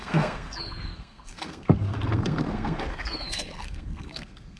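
Kayak being paddled: paddle strokes splashing and dripping in the water, with one sharp knock about two seconds in. A bird gives a short whistle sliding down in pitch, three times.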